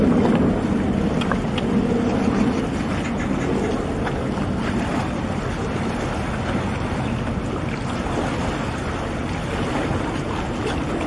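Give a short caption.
Steady low rumble of a container ship under way, mixed with wind and water noise.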